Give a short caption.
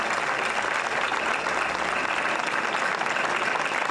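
Large audience applauding steadily, joined by the choir clapping on stage.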